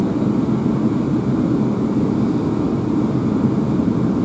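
Steady low rumble inside the carriage of a Class 350 electric multiple unit as the train moves off slowly from a station.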